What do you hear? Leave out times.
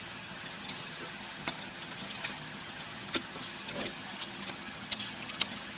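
Small splashes and scattered short clicks of water being stirred as a hooked bass is held by the lip at the surface and unhooked, over a steady low hum.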